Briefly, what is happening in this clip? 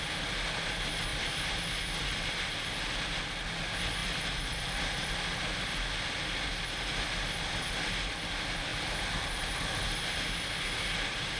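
Steady rush of wind over a helmet-mounted camera, mixed with the drone of a sport motorcycle's engine at a steady cruise.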